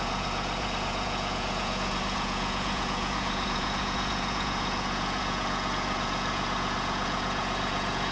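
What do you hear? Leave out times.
Caterpillar D8T bulldozer's six-cylinder diesel engine running steadily as the dozer pushes a concrete boat ramp slab.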